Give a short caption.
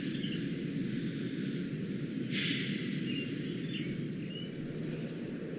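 Outdoor ambience: a steady low rumble of background noise with small birds chirping faintly now and then.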